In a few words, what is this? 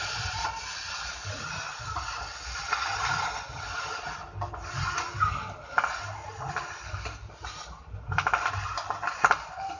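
casting mould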